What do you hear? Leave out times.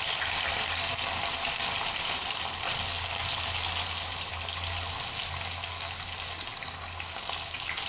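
Steady hissing noise over a low hum, with scattered faint clicks.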